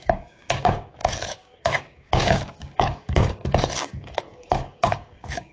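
A spoon knocking and scraping against the inside of a plastic jar as it stirs a chopped-onion mixture, in quick uneven taps about three a second.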